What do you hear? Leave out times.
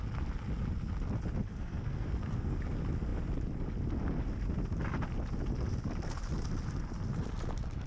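Heavy wind buffeting on the microphone of a camera riding on a mountain bike descending fast, over the rumble of tyres on a loose gravel track.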